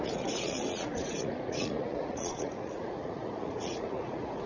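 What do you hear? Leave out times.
Shimano Stradic FL 1000 spinning reel being cranked in spurts on a retrieve, a rasping whir from the rotor and line coming back, over the steady rush of the river.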